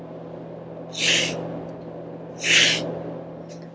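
Fingertips tracing the two strokes of a sandpaper letter X: two short, soft rasps about a second and a half apart.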